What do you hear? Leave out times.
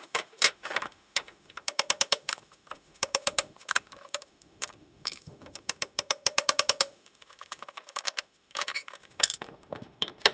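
Power drill running in repeated short bursts.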